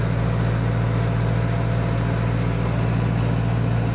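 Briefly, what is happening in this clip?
Engine running steadily with a constant low hum that does not change in pitch or loudness.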